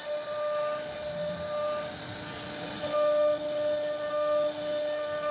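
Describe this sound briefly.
CNC router spindle carving a solid wood door panel: a steady high-pitched whine over the hiss of the bit cutting wood.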